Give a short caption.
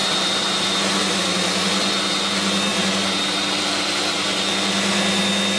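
Festool Rotex RO 125 dual-action sander running in rotary disc mode with 80-grit paper on a hard pad, grinding down a rough hardwood surface, while the dust extractor draws through its hose at full suction. A steady high whine over a low hum, changing slightly as the sander is pushed across the wood.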